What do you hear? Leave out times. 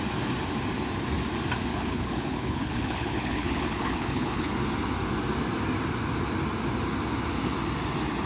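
Diesel engines of JCB 3DX backhoe loaders running steadily under load while the machines dig with their backhoe arms.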